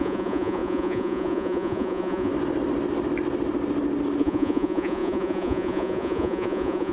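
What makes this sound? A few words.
diesel locomotive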